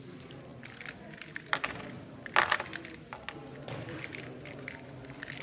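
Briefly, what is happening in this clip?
MGC magnetic Square-1 puzzle being turned fast in a speedsolve: a rapid run of plastic clicks and clacks from the layer turns and slices, with a few louder snaps.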